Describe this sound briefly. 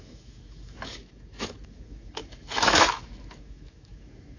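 White plastic spoon stirring hot cocoa with marshmallows in a glass mug, with many small ticks and clinks of the spoon against the glass.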